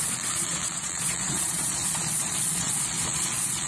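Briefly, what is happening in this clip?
Steady sizzling hiss of country-style ribs cooking over the lit burners of a gas grill, with a low, even hum underneath.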